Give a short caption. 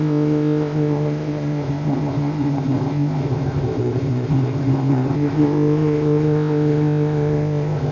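An off-road 4x4's engine running under changing throttle, its pitch slowly sinking and rising.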